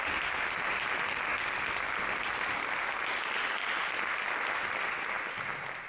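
Concert audience applauding, the dense clapping fading away near the end.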